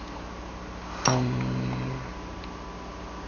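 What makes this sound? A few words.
mouse click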